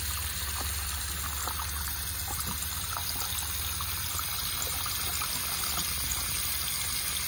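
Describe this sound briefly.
Bathroom sink tap running.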